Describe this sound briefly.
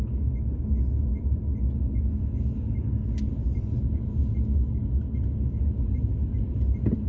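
Car engine and tyre rumble heard from inside the cabin while driving in city traffic, a steady low drone.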